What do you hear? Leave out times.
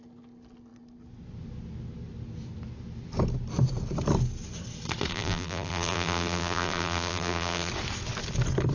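Hands crushing and crumbling blocks of gym chalk into powder.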